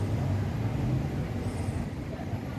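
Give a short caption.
Busy city street ambience: a steady low rumble of traffic with indistinct voices of passers-by.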